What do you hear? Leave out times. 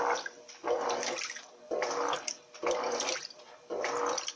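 Electrolux LTE 12 top-load washing machine's agitator churning a load of microfibre blankets in water.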